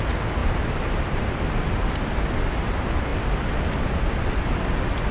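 A few faint computer mouse clicks, a couple of seconds apart, over a steady low hiss.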